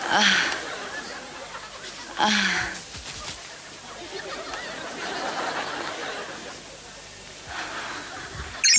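Studio audience laughter in scattered chuckles, then a sharp, loud crack about eight and a half seconds in, followed by a swell of audience laughter and applause.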